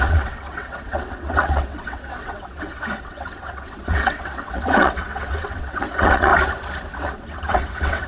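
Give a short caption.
Water splashing and slapping against the hull of a small wooden sailing dinghy under way, heard close from the bow, in irregular surges.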